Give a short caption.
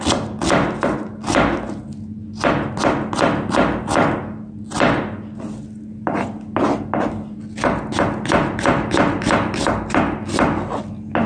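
Kitchen knife slicing a peeled onion on a plastic cutting board.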